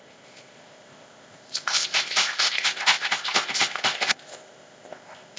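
Open aluminium can of watermelon water shaken with a hand cupped over its opening: the liquid sloshes in quick rapid strokes for about two and a half seconds, starting about one and a half seconds in.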